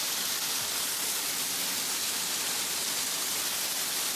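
Small waterfall splashing down rocks into a stream: a steady hiss of falling water.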